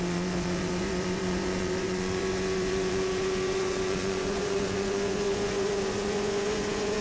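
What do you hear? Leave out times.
Formula Ford single-seater's four-cylinder racing engine heard onboard at high revs under load, its pitch climbing slowly.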